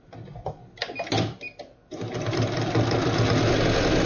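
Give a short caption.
Electric sewing machine stitching a seam through patchwork quilt fabric.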